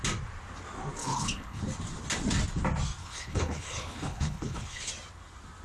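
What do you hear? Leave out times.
Irregular knocks and scrapes of OSB roof sheathing and an aluminium ladder being handled overhead.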